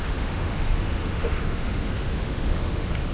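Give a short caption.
Steady rush of spillway water, with wind rumbling on the microphone.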